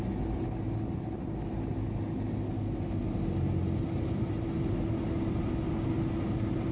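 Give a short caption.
Cabin noise of a single-engine light aircraft on final approach and landing: steady engine and propeller drone with airflow noise.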